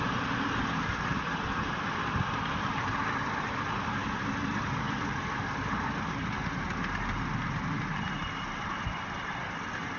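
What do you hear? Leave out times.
Ride-on miniature railway train running along the track: a steady rumble of wheels on rail with a few sharp clicks.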